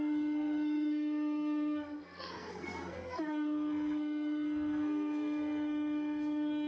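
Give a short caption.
A conch shell (shankha) blown in long, steady, loud notes.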